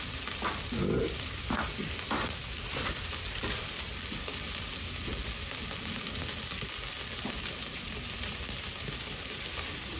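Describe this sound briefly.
Chicken drumsticks sizzling on a charcoal grill grate over hot coals, a steady hiss with scattered crackles and pops.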